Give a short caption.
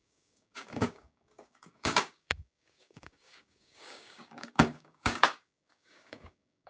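Hard plastic clicks and knocks with brief rustling from handling a Numatic tub vacuum cleaner as its motor head is unclipped and lifted off the tub. The vacuum motor is not running.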